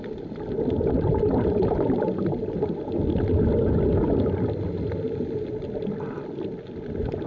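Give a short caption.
Scuba regulator breathing heard underwater.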